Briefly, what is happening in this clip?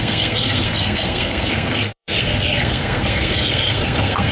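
Chicks peeping without a break, a dense stream of short, high, falling peeps.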